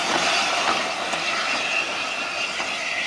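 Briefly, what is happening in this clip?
A1 Pacific steam locomotive 60163 Tornado and its train of coaches running past at speed, with the wheels on the rails clattering and some squealing.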